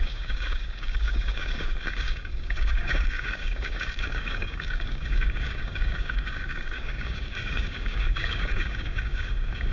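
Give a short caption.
Mountain bike riding down a bumpy snow-covered trail, heard from a helmet camera: a low rumble of tyres and jolts, with wind on the microphone and a steady high hiss.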